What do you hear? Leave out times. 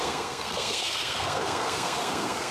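Sea surf breaking and washing up a pebble beach.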